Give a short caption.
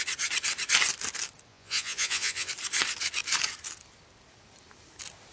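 Knife blade scraping a dry stick into fine wood shavings to use as fire tinder.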